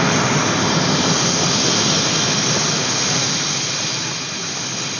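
Aircraft engine noise from a display aircraft passing in the air, steady with a high whine, gradually fading over the last couple of seconds.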